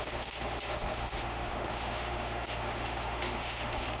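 Black plastic parcel wrapping rustling and crinkling as hands pull it away from a cardboard box, with scattered small clicks and taps, over a steady low hum.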